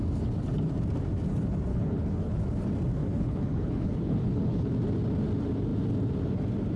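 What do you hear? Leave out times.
Boeing 737-800 cabin noise from the CFM56-7B engines and airflow: a loud, steady rumble.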